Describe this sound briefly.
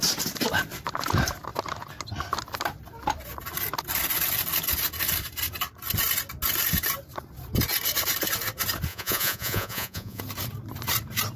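Wooden plank being smoothed by hand: repeated rubbing and scraping strokes across the wood, in uneven runs with short pauses, taking off the excess until the board is smooth.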